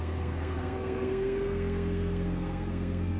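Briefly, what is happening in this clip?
Class 185 diesel multiple unit's Cummins underfloor diesel engines running steadily at the platform.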